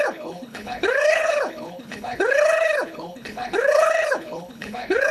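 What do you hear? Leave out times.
A person's high-pitched vocal cry that rises and falls in pitch.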